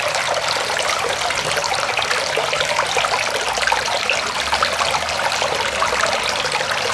Frederick Cres, Port Ellen, Isle of Islay, UK - Rain water drain pipe
Sound of a rain water drain pipe on the beach of Port Ellen.
Recorded with a Sound Devices MixPre-6 mkII and a pair of stereo LOM Uši Pro.